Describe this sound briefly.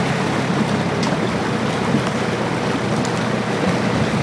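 Tour boat's engine running steadily at low speed, with water washing along the hull and some wind noise.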